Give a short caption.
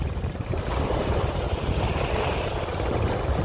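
Small waves breaking and washing up a sandy beach.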